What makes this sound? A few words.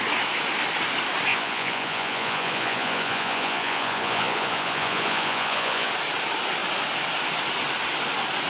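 flowing water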